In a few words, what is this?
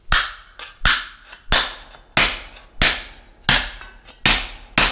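hammer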